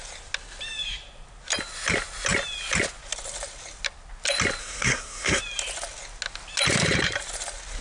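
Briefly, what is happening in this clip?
Stihl MS-881 chainsaw being pull-started over and over without catching on a cold start: short clusters of rattling knocks from each pull of the starter cord, with two heavier thumps among them.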